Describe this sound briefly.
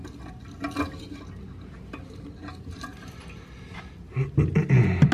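Water sloshing and running in a toilet tank and bowl, broken by knocks and clatter of hands working the flapper and chain inside the tank. The water supply is shut off. A trickle that goes on with the supply off is what the repairer puts down to a warped, leaking flapper.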